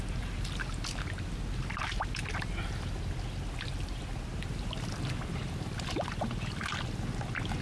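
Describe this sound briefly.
Hands and bare feet splashing and squelching in shallow muddy water.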